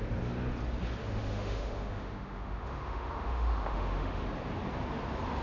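City street traffic: a motor vehicle's engine running with a low, steady hum, then a broader rush of passing traffic in the second half.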